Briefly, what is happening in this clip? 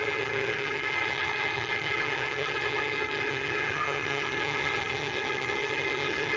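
Sigma mixer with a helical gearbox running under load, its two blades churning a thick paste: a steady mechanical hum with a high-pitched whine.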